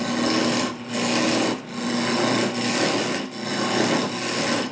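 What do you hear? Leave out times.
Electric wood lathe running with a steady motor hum while a hand-held turning tool cuts a square wooden blank round.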